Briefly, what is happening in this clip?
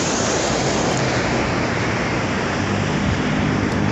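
Steady rushing beach ambience of surf and wind on the microphone.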